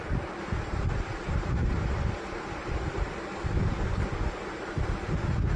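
Gusty low rumble of moving air buffeting a phone microphone over a steady hiss, rising and falling irregularly.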